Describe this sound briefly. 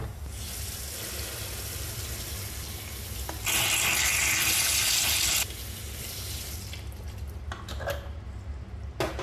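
Kitchen tap water running onto a pressure cooker lid in a steel sink, cooling the cooker to bring its pressure down.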